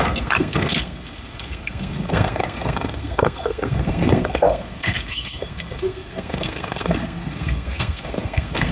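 Gouldian finches bathing in a shallow plastic water bowl: faint, irregular small splashes, wing flutters and light taps.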